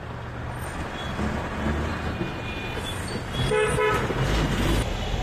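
Road traffic noise with two short, quick beeps of a vehicle horn about three and a half seconds in, followed by the low rumble of a passing vehicle.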